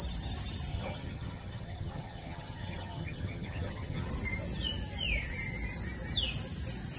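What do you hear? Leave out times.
Steady, high-pitched chorus of insects.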